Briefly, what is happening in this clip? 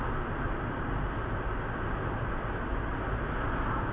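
Steady road noise heard inside a moving car: tyres running on coarse asphalt together with the engine at cruising speed, an even rumble with no change.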